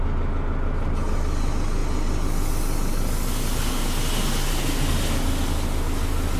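Naked oats pouring from a telehandler bucket into a lorry's grain trailer: a rushing hiss of falling grain starts about two and a half seconds in, over the steady low running of the Matbro telehandler's engine.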